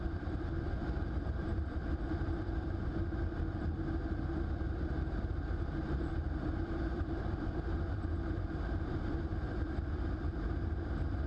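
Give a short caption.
Steady, loud rush of air through a vertical wind tunnel's flight chamber, with a constant low hum under it.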